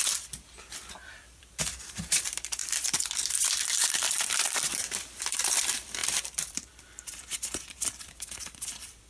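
A foil Pokémon trading card booster pack being torn open and crinkled, loudest about four to five seconds in, then the cards handled with light clicks.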